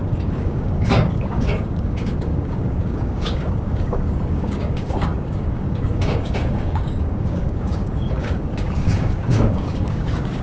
Recorded on the dock on Sainte-Helène island with a Zoom H4n in stereo.
Montréal, QC, Canada, 18 September, ~11:00